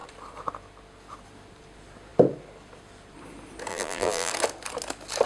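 Handling sounds from unboxing a handheld radio: a few light plastic clicks, a single sharp thump about two and a half seconds in, then plastic packaging crinkling and rustling through the last two seconds.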